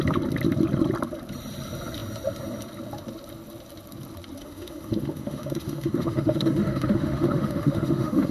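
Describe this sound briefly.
Scuba breathing through a regulator underwater: a short hissing inhale.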